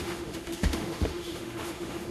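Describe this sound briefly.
Zipper on a fabric camera bag being pulled open in scratchy strokes, with the bag rustling against a cardboard box.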